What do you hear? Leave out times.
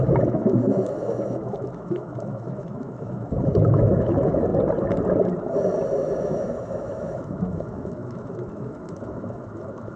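Scuba diver's breathing underwater.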